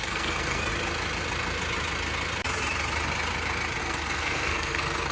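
Mahindra Arjun Novo 605 tractor's diesel engine idling steadily.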